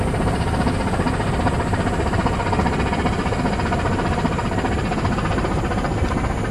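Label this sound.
ship engine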